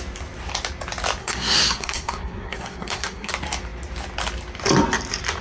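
Small plastic package being handled and opened by hand: faint, irregular clicks and taps with a short crinkle of plastic about one and a half seconds in.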